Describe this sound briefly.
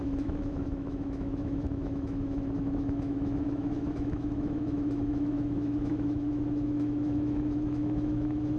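Honda Gold Wing motorcycle cruising at a steady speed: an even engine drone with wind and road noise over it.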